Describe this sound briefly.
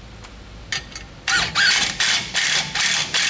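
Stuck rear brake rotor on a Toyota Tundra being worked loose and pulled off the hub: bursts of quick metallic clicks and clanks, metal on metal, in several spells.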